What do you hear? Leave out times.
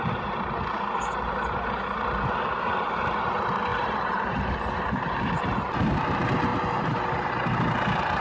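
Rescue helicopter flying low overhead, its rotor and engines running loudly and steadily.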